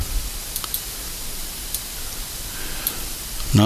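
A few faint, separate clicks of a computer mouse as a node is picked and placed in software.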